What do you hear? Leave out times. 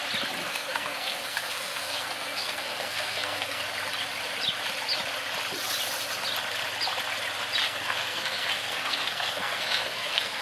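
Garden pond fountain jet and small rock waterfall splashing and trickling steadily, with many small droplet plinks.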